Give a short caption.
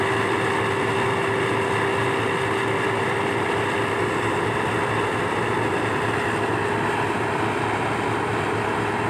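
Komatsu PC120-5 hydraulic excavator working, its diesel engine running steadily with a constant whine, while it loads soil into a dump truck.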